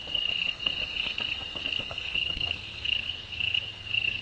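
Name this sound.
insects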